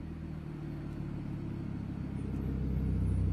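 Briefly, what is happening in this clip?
Audi RS3 Sportback 8V's turbocharged five-cylinder engine revved while stationary, through an ARMYTRIX cat-back valvetronic exhaust. About six sharp blips, each climbing fast and falling slowly back to idle, with idling in between.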